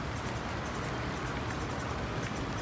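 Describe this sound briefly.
Steady rain falling outdoors: an even hiss with many small scattered ticks of drops landing.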